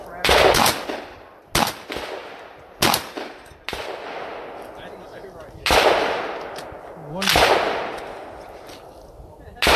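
About eight gunshots from a shooter working through a course of fire, at an irregular pace with some shots in quick pairs. Each shot has a long echoing tail.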